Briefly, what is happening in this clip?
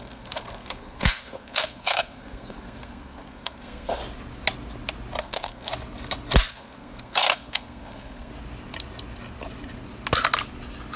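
Asahi Pentax SV mechanical SLR worked by hand: its cloth focal-plane shutter firing with sharp clicks, several coming in close pairs. Softer spells between the clicks are the film-advance lever being wound and the camera being handled.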